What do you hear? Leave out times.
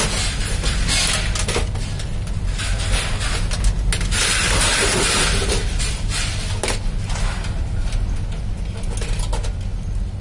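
Steel PC tower case being handled: its side panel slid off and set down and the case shifted and turned, giving scattered metallic clunks and scrapes.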